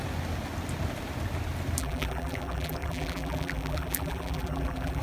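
Rain falling steadily on the water surface, with scattered sharp ticks of single drops striking close by and a steady low hum underneath.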